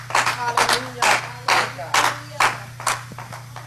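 Scattered hand clapping from a small congregation, a couple of claps a second, dying away after about three seconds, over a steady low electrical hum and faint voices in the room.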